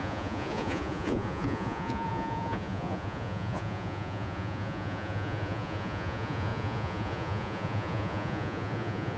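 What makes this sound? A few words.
vehicle noise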